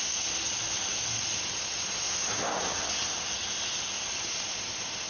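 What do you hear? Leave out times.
Oxy-fuel torch flame hissing steadily as it heats a thick steel bar at its bend line. A few sharp metal knocks break in.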